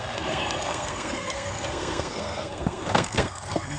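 Radio-controlled scale crawler working over forest ground: a faint, steady whine of its electric motor and gears, then about three seconds in a short burst of cracks and crunches as the tyres climb over rocks and twigs.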